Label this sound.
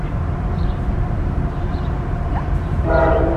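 train horn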